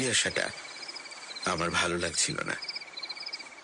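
Crickets chirping: a fast, even pulsing trill at one pitch that carries on between the lines of a radio drama. Two short stretches of a speaking voice lie over it, one at the start and one in the middle.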